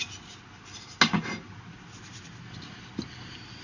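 Handling noise from the plastic arm housing and small parts of a GHD hair straightener being taken apart: a brief rustling scrape at the start, a sharp plastic knock about a second in, and a small click near the end.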